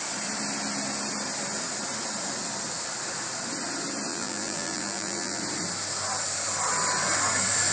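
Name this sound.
CNC router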